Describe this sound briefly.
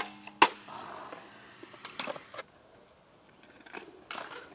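Skateboard wheels rolling on concrete, with sharp clacks of the board popping and landing several times.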